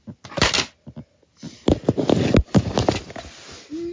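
A plastic DVD case and a cardboard game box are knocked over and clatter onto a wooden floor: one sharp knock, then a cluster of knocks and rattling a second later. Near the end a voice starts humming a wavering tune.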